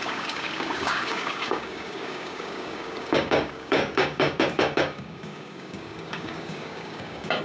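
Wooden spoon stirring a thick tomato stew in a metal pot. Partway through comes a quick run of about eight sharp knocks of the spoon against the pot, and one more knock near the end.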